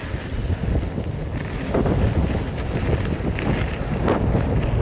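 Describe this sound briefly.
Wind buffeting the microphone: loud, continuous rumbling noise.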